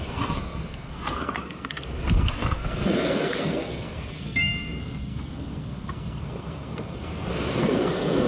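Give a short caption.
Rod and spinning reel being handled on a beach.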